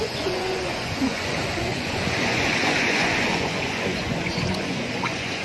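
Small waves washing and lapping in shallow sea water at the shore, swelling to a louder wash about two seconds in.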